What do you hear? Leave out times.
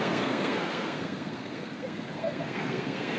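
Ocean surf washing steadily onto a beach.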